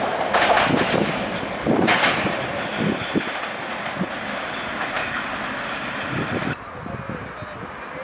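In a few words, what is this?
train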